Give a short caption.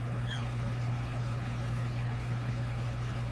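Budgerigar chattering.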